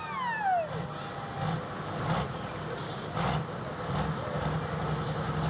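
A John Deere pro stock pulling tractor's turbocharged diesel engine coming off full throttle at the end of a pull: a high whine falls steeply in pitch in the first second, then the engine settles to a steady low idle, with a few short bursts of noise.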